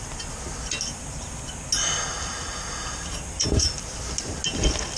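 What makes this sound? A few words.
hand tools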